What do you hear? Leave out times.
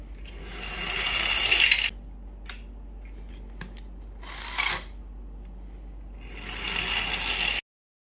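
Small battery-powered wooden toy train with plastic wheels running on a tabletop, with light clicks of handling; three bursts of whirring noise.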